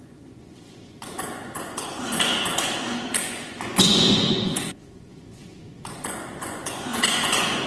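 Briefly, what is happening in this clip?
Table tennis rallies: quick, sharp clicks of the ball off the rackets and the table, in runs with short pauses between points. Several louder sudden noises come between points and are the loudest sounds.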